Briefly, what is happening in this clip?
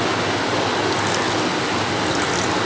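Steady rushing noise with a few faint, brief clicks.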